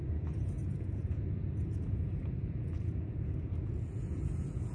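Steady low rumble of wind buffeting the microphone, with no distinct knocks or clicks.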